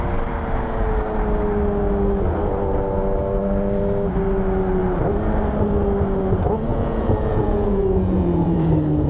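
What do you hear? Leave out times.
Yamaha R6 sport bike's inline-four engine on the move, with wind noise.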